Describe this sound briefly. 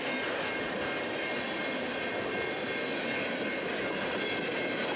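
Freight train tank cars rolling past at close range, their steel wheels clattering steadily over the rail joints, with a faint high steady ringing from wheels on rail.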